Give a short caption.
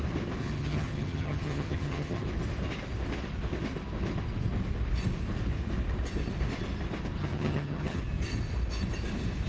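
Freight train of tank cars and boxcars rolling past close by.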